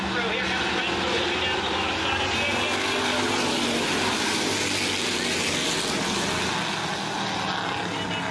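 A field of street stock race cars' engines running as they pass in a line, growing louder with a rising engine note through the middle before easing off. A voice can be heard underneath.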